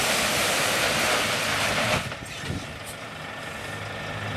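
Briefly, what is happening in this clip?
Scania truck coming on fast over a wet road: its tyres hiss through the standing water over the engine noise, growing louder.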